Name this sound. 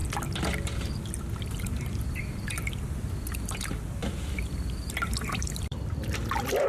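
water pouring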